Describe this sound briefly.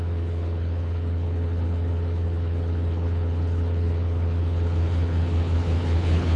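Cessna 172RG Cutlass's four-cylinder engine and propeller droning steadily in flight, heard inside the cabin.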